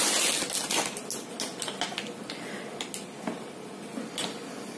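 Clear plastic packaging rustling loudly as a garment is pulled out of it. After about a second it gives way to scattered sharp crinkles and ticks that die away.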